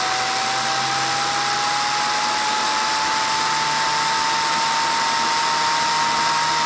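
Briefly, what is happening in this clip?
Homemade plastic Tesla turbine driven by compressed air from a blow gun.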